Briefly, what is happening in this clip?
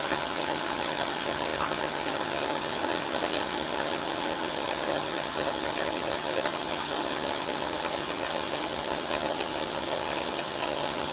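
Steady rain falling outside, an even hiss with scattered faint drop ticks.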